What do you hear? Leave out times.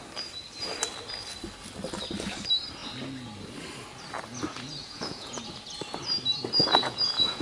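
A small songbird calling runs of short, high notes that alternate between two pitches, in three bursts. Beneath it are scattered footsteps on leaf litter and faint, distant voices.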